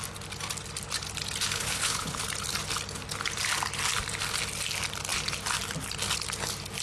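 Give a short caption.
Aluminium foil crinkling and tearing as it is peeled off a shell of set hot glue.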